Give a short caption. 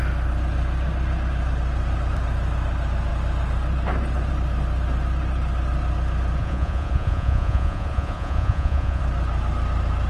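Telehandler engine running at a steady idle.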